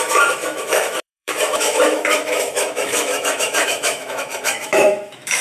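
A metal pot being scrubbed with a sponge and knocking against the sink and other dishes, a run of scraping and clattering. The sound cuts out completely for a moment about a second in.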